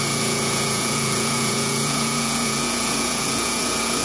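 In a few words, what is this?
electric drill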